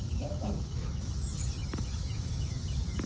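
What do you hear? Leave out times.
Tennis racket strings striking a ball and the ball bouncing on a hard court.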